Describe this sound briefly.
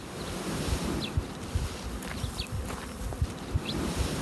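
Honeybee swarm buzzing faintly, with single bees droning past close by now and then, their pitch sliding as they pass.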